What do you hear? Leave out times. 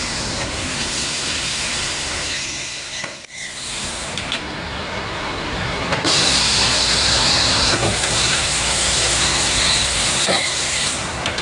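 Car-O-Liner resistance spot welder joining a replacement steel center pillar, spot weld after spot weld.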